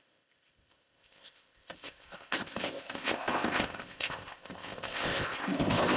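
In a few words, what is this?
footsteps in snow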